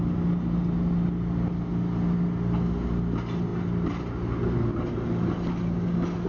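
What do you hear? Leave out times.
SEPTA Kawasaki trolleys (light-rail streetcars) moving on street track.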